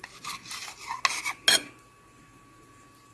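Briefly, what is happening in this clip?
A kitchen knife clicking and scraping against a glass plate as it cuts through a mound of soft yogurt cheese.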